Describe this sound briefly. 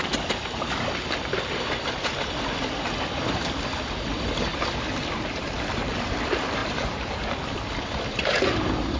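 Water splashing and churning as a swarm of black ear catfish feeds at the surface. Three brief louder sounds stand out.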